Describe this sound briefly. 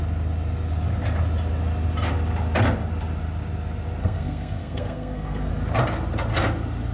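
Cat 320GC excavator's diesel engine running under load.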